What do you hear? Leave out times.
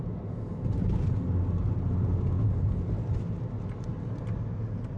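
Car cabin noise while driving: a steady low engine and road rumble heard from inside the car.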